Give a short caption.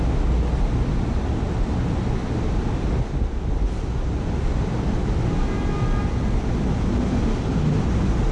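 Steady city street ambience: a continuous low roar of traffic mixed with wind noise on the microphone.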